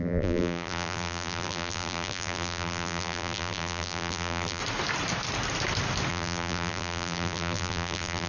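Steady rain falling, an even hiss dotted with many sharp ticks of drops, starting about a second in after a brief low thump.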